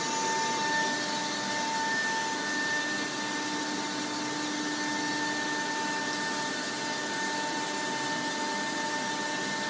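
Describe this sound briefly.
SCM Busselato Jet Concept CNC router running, its routing spindle giving a steady high whine over a broad rushing noise.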